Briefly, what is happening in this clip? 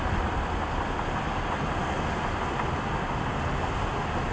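Heavy diesel earthmoving machinery running steadily.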